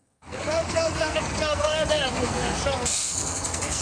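Outdoor phone-video sound that cuts in about half a second in: wind rumbling on the phone's microphone under a man's voice.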